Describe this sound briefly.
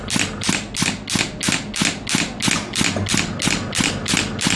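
Pneumatic radial shockwave therapy handpiece (SW9 machine, No. 3 transmitter head) firing against the shoulder.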